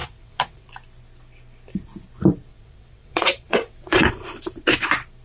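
Scattered light clicks and taps as a stainless steel mesh filter is set into a glass cold brew pitcher and the lid is fitted on. A quicker run of clicks in the second half comes from the lid being turned until it locks.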